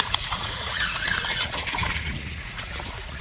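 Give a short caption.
A hooked snook splashing and thrashing at the water's surface beside a small boat as it is reeled in quickly, over a steady low rumble.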